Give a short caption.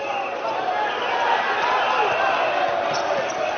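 Live sound of an indoor basketball game: a basketball bouncing on a hardwood court, with crowd voices and shouts echoing through a large hall.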